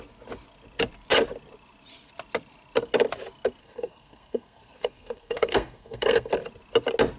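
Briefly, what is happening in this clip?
Plastic trim tool prying a clip-in map-light lens cover out of a 2004 Honda Accord's overhead console: a steady run of sharp plastic clicks, taps and scrapes as the tool works around the lens and its tabs.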